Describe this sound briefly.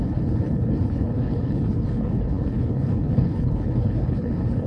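Steady engine drone and airflow noise inside an Airbus A319's cabin on approach, heard from a window seat by the wing, with faint steady tones running through the hum.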